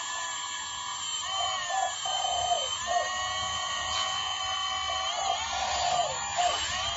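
The hydraulic pump and motor of a radio-controlled Kobelco SK200 model excavator whining as it digs. The whine dips and recovers in pitch several times as the boom and bucket work into the soil.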